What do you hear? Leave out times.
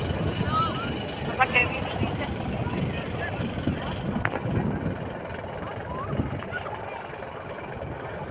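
Wind rumbling on the microphone over indistinct crowd voices out in the open.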